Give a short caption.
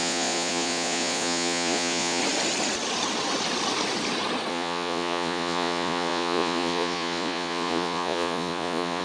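Shallow rocky river rushing over stones: a steady, even wash of water noise.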